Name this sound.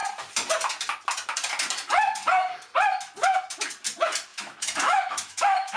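dog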